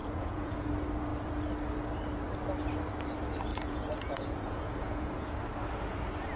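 Airbus Beluga A300-600ST's twin jet engines running at low power as it taxis at a distance: a steady rumble with a faint steady hum. Two short sharp clicks come about three and a half and four seconds in, with faint bird chirps.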